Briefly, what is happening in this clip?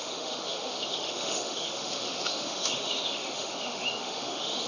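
Steady wind noise with small songbirds chirping.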